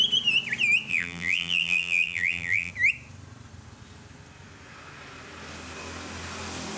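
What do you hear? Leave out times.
Greater green leafbird (cucak ijo) singing a loud whistled phrase: a high held note.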